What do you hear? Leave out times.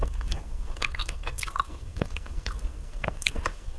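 Close-miked crunching and chewing of frozen matcha ice, many sharp cracks as the ice breaks between the teeth.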